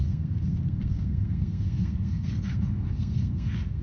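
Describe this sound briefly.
Hands rubbing and patting over facial skin, a series of faint, irregular soft scratchy strokes, over a steady low rumble.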